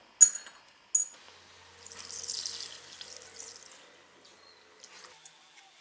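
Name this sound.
pouring liquid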